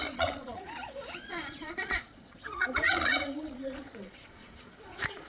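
Domestic fowl calling in three short bursts: at the start, about two and a half seconds in, and near the end.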